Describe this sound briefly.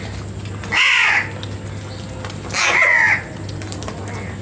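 A flock of house crows cawing over and over: about two dozen short caws at irregular intervals, sometimes two or three in quick succession.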